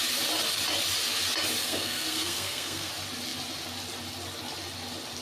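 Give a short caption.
Chopped tomatoes sizzling in hot oil in a metal kadhai as an onion-tomato masala fries.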